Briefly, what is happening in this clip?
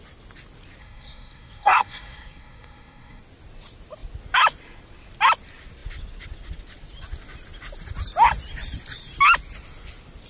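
Hare hounds giving short, high yelping barks at irregular intervals, about seven in all, while working a hare's scent.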